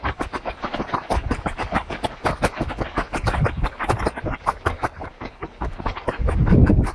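Trail runners' footsteps on a dry, rocky dirt trail: quick, even footfalls, several a second. A low rumble joins them near the end.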